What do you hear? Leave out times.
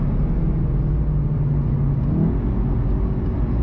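VW Golf 7 GTI TCR's turbocharged 2.0-litre four-cylinder heard from inside the cabin, driven hard on track. The engine note climbs steadily under acceleration several times, each climb ending in a sudden drop in pitch, over a constant rumble of tyre and road noise.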